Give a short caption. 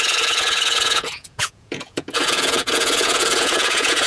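Hand saw cutting screen-frame stock in a miter box.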